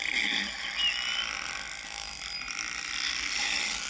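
Narwhal vocalizations: rapid click trains with short high whistles, one rising whistle about a second in.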